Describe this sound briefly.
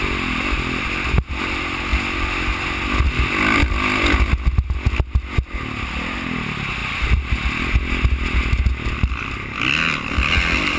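Dirt bike engine revving up and down as it is ridden hard, heard from a helmet-mounted camera, with a steady rushing noise throughout.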